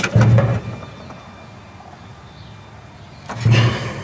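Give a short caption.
Scattered metal clinks and light knocks of a socket and extension being handled and set onto the bracket bolts.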